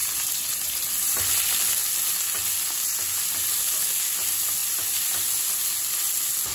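Freshly added sliced onions sizzling in hot oil in a stainless steel kadai, a steady high hiss, as a spatula stirs them and scrapes the pan now and then.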